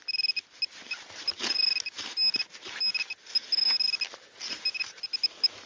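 Metal detector beeping on a buried metal target in the soil: short, irregular beeps of one high pitch, a few held longer. Soil and roots crunch and scrape as the hole is dug by hand.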